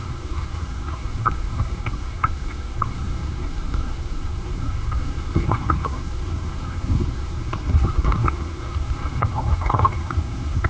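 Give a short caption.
Kayak being paddled with a double-bladed paddle: small irregular splashes and drips as the blades dip and lift, and water lapping at the hull, with a few sharper splashes. Under it runs a low steady rumble of water and air against the bow-mounted camera.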